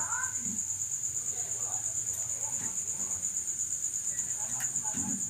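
A steady high trill like an insect's, with faint clicks and rustles from the end of a steel guitar string being handled and twisted between the fingers. A sharp click comes just after the start and another near the end.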